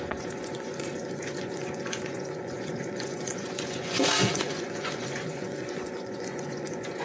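Live crabs shifting in a plastic colander: faint clicks and rustles of legs on the mesh, with one short, louder scrabble about three and a half seconds in. Otherwise near silence.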